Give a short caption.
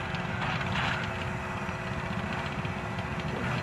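M1A2 Abrams tanks' gas-turbine engines whining over a low rumble, the whine rising and falling in pitch as the tanks move.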